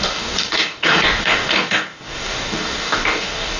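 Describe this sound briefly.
Scattered light clicks, taps and rubbing as hands work a rubber hose onto the fittings of a plastic fluid reservoir and a hydraulic lift pump.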